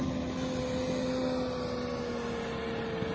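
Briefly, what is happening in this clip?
Tractor engine running steadily.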